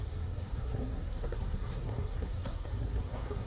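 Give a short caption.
Mother cat purring with a steady low rumble while her kittens nurse.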